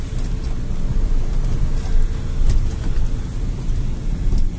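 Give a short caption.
Car driving, heard from inside the cabin.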